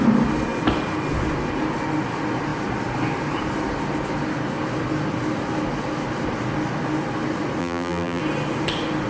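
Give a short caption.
A cloth duster rubbing across a whiteboard as it is wiped clean, over a steady background hum.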